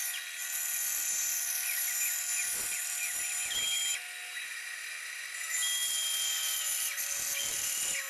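Bandsaw running and cutting through 3/4-inch luan plywood with a steady high whine. The cutting sound drops back for a second or so around the middle, then picks up again.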